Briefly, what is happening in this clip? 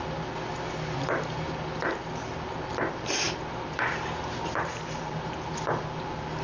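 Restaurant kitchen prep.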